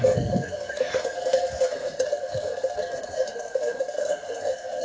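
Many sheep bells clanking continuously and unevenly as the flock moves and grazes, with a brief low rumble at the start.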